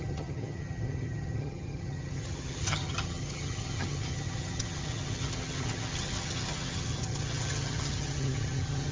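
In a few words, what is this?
excavator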